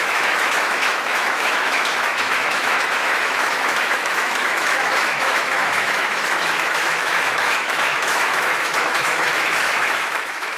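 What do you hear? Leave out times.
Audience applauding.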